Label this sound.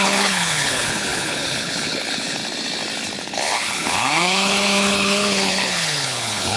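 chainsaw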